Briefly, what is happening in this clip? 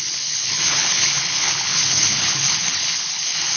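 Oxy-fuel cutting torch hissing steadily as its oxygen jet cuts through thick steel plate.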